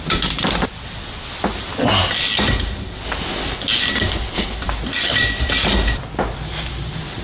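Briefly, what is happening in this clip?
Hand tools working the bolts of a billet Subaru EJ engine case as it is opened: a ratchet clicking and steel sockets and bolts clinking against the metal case, some clinks ringing briefly.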